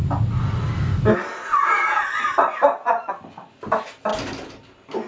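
A low hum with quick, clucking-like sounds over it cuts off abruptly about a second in. After it come wavering, whining animal-like vocal cries and scattered short clicks, part of a sound-design soundtrack.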